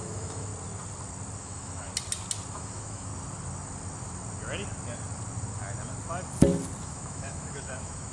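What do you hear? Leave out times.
Steady high drone of crickets, with repeated sharp clicks in pairs and threes from a hand-crank winch's ratchet as the tower's pull cable is wound in under load.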